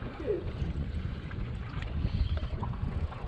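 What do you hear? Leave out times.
Wind rumbling on the microphone over the wash of the sea around a small boat.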